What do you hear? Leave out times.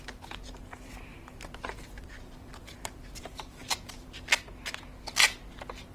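Water-filled aluminium-foil spouted pouch handled in the hands: scattered short crinkles and crackles of the foil film as it is turned over.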